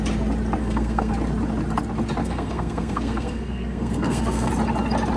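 Komatsu D31PX bulldozer's diesel engine running steadily, with scattered sharp clicks and rattles over the engine note.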